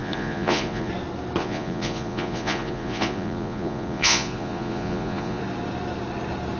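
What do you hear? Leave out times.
Refrigerator ice maker module's small gear motor humming steadily while overvolted on 240 volts, still turning very slowly, with a few faint clicks.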